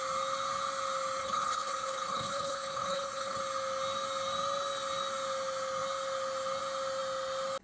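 Vacuum cleaner running with a steady high whine while its hose nozzle is drawn over a long-haired cat's fur. It cuts off abruptly near the end.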